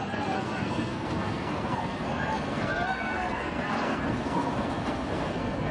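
Steel roller coaster train running along its track in a loud, steady rumble, with riders' voices and shouts rising and falling over it.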